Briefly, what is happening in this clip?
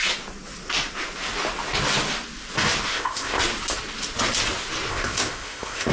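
Footsteps on stone steps and floor in a narrow stone passage.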